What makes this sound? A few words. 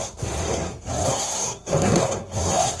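hand saw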